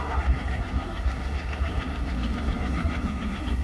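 Passenger train running along the track as it moves away, a steady low rumble.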